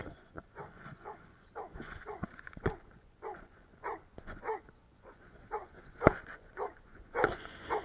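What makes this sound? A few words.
dog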